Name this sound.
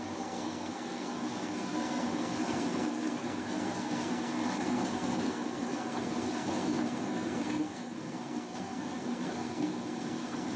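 dishwasher pump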